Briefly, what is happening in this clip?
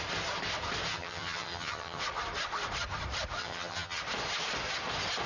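Handsaw cutting through a thin wooden plank in quick, even back-and-forth strokes.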